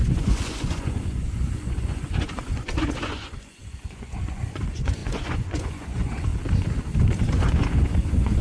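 Transition Spire mountain bike rumbling and clattering down a rough dirt trail, with frequent knocks from the bike over roots and bumps and a brief lull about three and a half seconds in. The rear tyre is flat, the bike rolling on its Tannus Armor foam insert.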